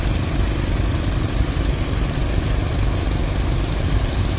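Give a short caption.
A steady low rumble of surf, with the faint steady drone of a fishing boat's engine over it.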